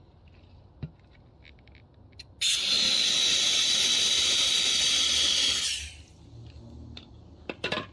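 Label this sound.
steam hiss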